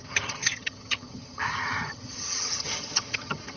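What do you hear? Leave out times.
A steady, high insect chorus, with short, irregular sounds of a man eating roast duck over it: chewing, smacking and tearing the meat off a bamboo skewer.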